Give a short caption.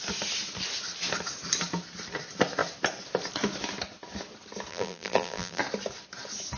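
Screwdriver tightening countersunk screws through the plastic jar of a homemade blender, with irregular clicks, scrapes and light knocks of metal and plastic as the jar is handled.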